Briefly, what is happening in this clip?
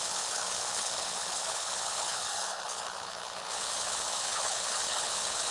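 Small electric motor and plastic gear train of a motorized Lego Technic box driving its segmented lid.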